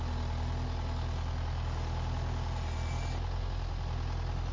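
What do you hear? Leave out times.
A 2008 Kubota M5040 tractor's diesel engine running steadily under the front loader as it pushes and stacks broken concrete foundation blocks.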